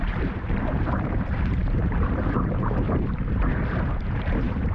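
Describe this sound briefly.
Sea water splashing and sloshing from front-crawl strokes, heard from a camera riding at the water's surface.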